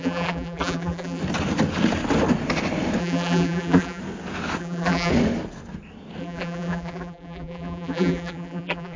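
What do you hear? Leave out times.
Kayak hull sliding over and breaking through river sheet ice: continuous scraping and grinding with irregular sharp cracks and crunches as the ice gives way.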